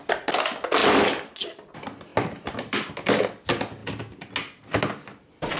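Hard plastic toolboxes being handled and shut: a quick string of clicks, knocks and rattles as lids close and latches snap. A longer clatter of loose tools about a second in.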